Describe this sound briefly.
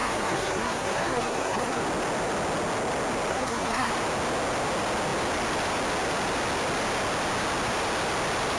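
Small aircraft's motor and propeller recorded on board.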